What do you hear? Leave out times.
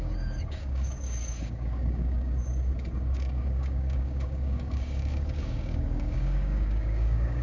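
Engine of a heavily loaded truck running, heard from inside the cab.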